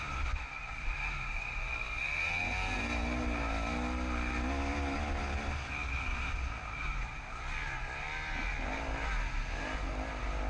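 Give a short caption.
KTM 300 two-stroke dirt bike engine being ridden hard, heard close up from an onboard action camera.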